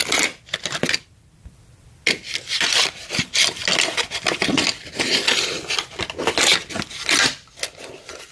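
Stiff clear plastic blister packaging crackling and tearing as it is pulled open by hand, in a string of sharp crackles and snaps with a pause of about a second near the start.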